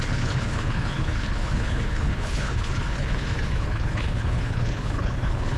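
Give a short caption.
Roadside street noise: a steady low rumble of motorbike and vehicle engines.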